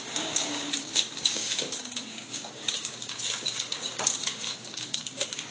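Blue painter's tape being handled and pressed onto a plastic camera water housing: soft crinkling with a scatter of small clicks and taps.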